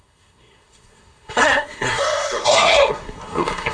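A person bursting into loud, breathy laughter about one and a half seconds in, after a near-silent start; the laugh is strongest for about a second and a half, then tails off.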